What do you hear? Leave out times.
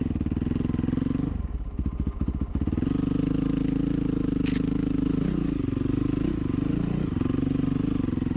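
2008 Honda CRF450R's single-cylinder four-stroke engine, fitted with a Rekluse automatic clutch, chugging at low revs over rocks.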